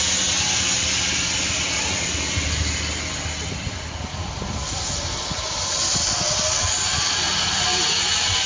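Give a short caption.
Zipline trolley pulleys running along a steel cable: a high whirring hiss that swells and fades several times, over a steady low rumble.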